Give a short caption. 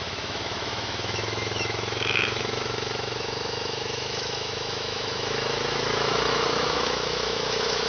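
Motorcycle riding in traffic, its engine note coming and going and shifting in pitch with the throttle over a steady road and wind noise.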